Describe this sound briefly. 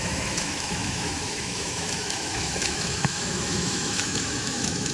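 Greenmax N-gauge Kintetsu 12410 series model train running on TOMIX track: a steady hissing rolling noise with light clicks from the wheels and mechanism.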